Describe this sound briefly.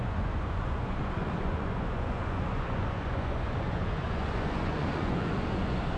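Riding noise heard from the back of a motorcycle taxi: the motorcycle's engine running steadily under a dense, even rush of road and wind noise, with surrounding city traffic of cars and buses.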